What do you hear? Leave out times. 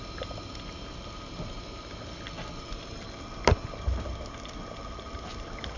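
A lidded pot of salted seawater heating on a propane galley stove, with a steady low hum and scattered knocks and clanks.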